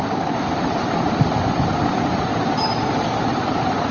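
Steady room noise: an even hiss with no distinct events, apart from one faint tick about one and a half seconds in.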